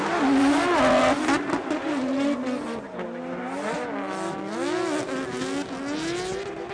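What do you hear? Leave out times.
Two drift cars, one a Mazda RX-7 FC, in a tandem drift: the engines rev up and down as the throttle is worked, over tyre squeal.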